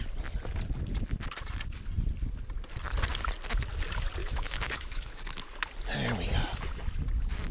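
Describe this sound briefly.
Wind buffeting the microphone as a steady low rumble.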